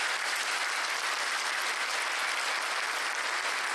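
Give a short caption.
Crowd applauding.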